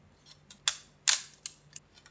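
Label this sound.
3D print support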